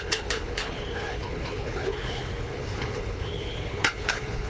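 Busy market background of crowd chatter over a steady hum. A quick run of sharp crinkling clicks comes in the first second, and two more about four seconds in, from a plastic bag of soup being shaken and tied off with a rubber band.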